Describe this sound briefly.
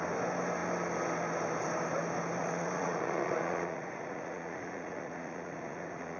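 Super Decathlon's four-cylinder Lycoming engine and propeller running steadily, heard inside the cockpit.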